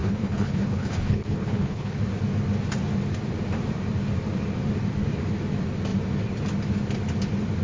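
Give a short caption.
Steady low hum of a cold-room refrigeration unit running, with scattered light clicks and knocks from handling.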